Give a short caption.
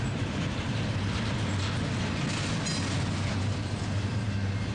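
Double-stack intermodal freight train's well cars rolling past: a steady rumble of wheels and cars, with wheels clicking and clanking over the track now and then.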